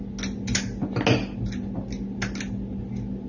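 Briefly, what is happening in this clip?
Metal ice cream scoop scraping and clicking through firm vanilla ice cream in a tub, in three quick runs of sharp scrapes, over a faint steady hum.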